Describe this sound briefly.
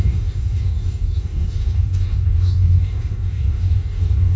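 Outdoor wind rumbling on the microphone.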